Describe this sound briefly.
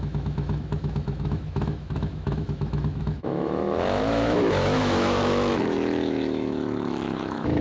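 Harley-Davidson Road Glide's 143 ci (2.3-litre) V-twin running through its two-into-one aftermarket exhaust. It idles steadily.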